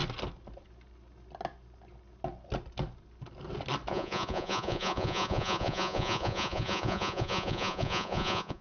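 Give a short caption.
A Pampered Chef manual food processor being pumped by hand, its plastic plunger clattering and its blades chopping chestnuts in fast strokes.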